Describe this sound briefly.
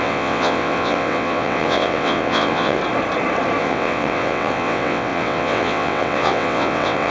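A fishing boat's engine running steadily during a seine set.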